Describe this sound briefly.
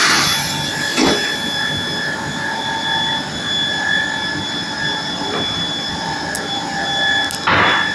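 Pneumatic press with a steady machine hum, broken by short, loud bursts of air hiss that die away quickly.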